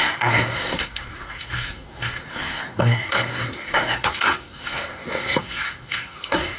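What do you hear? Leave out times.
Metal spoon clinking and scraping against a ceramic bowl as rice, raw squid sashimi and red chili sauce are mixed together: irregular sharp clinks, sometimes several close together, with short gaps between.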